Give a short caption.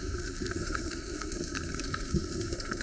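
Underwater sound picked up by a camera carried by a swimmer: a steady rushing, bubbling water noise with a low rumble and small scattered clicks.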